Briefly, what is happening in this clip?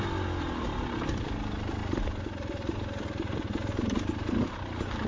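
KTM 300XC two-stroke dirt bike engine running at low revs, the throttle opened and closed in short surges.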